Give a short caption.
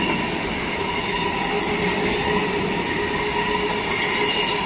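Freight train of pressurised gas tank wagons rolling past close by: a steady rumble and clatter of wheels on the rails with a thin wheel squeal.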